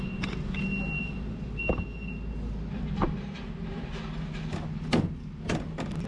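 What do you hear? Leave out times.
Knocks and clunks of things being handled in the bed of a pickup truck under its cap, over a steady low hum. A thin high tone sounds on and off several times.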